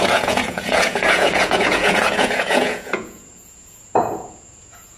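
A coconut-shell spoon scraping and stirring a thick ginger-garlic paste against the inside of a clay cooking pot. The stirring stops about three seconds in, and a single sharp knock follows about a second later.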